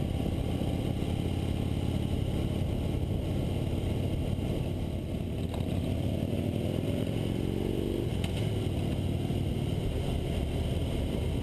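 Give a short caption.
Harley-Davidson V-twin motorcycle engine running at road speed, heard from a camera mounted on the bike, with steady wind rush.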